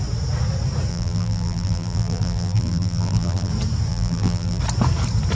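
Steady high-pitched drone of insects over a low background rumble, with a few sharp clicks near the end.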